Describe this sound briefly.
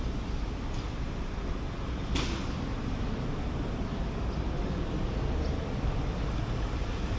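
City street ambience: a steady rumble and hiss of traffic.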